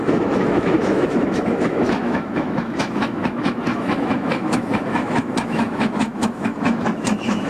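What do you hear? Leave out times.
Great Western Railway steam locomotive hauling a passenger train.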